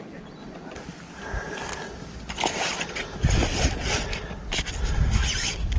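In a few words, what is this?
groundbait spoon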